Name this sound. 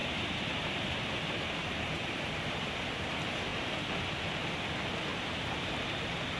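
rain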